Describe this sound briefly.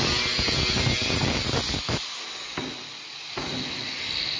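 Angle grinder with a cutting disc cutting through perforated steel cable tray, a loud grinding with a steady high whine.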